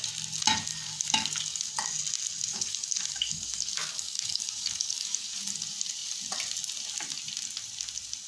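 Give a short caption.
Onion rings sizzling in hot oil in a frying pan, with a utensil knocking and scraping against the pan now and then as the rings are lifted out.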